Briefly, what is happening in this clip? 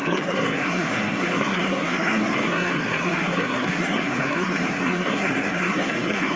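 Car ferry's diesel engines running steadily at the quay, a loud steady drone with a low hum.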